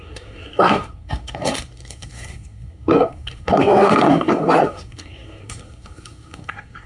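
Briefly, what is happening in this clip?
Plastic clicks, knocks and rustling as a 1:200 Skymarks Airbus A380 model and its white plastic display stand are handled and fitted together.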